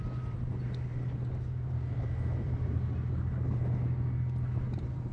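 Low, steady vehicle engine drone that swells slightly towards the middle.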